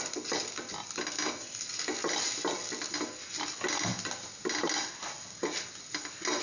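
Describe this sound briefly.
Sliced onion, garlic and dried red chillies sizzling in oil in a stainless steel pan while a spatula stirs them, scraping the pan bottom in quick, irregular strokes.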